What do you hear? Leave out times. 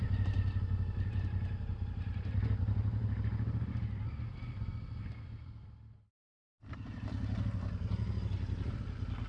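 Royal Enfield motorcycle-and-sidecar outfit running at low speed, its engine a steady low note.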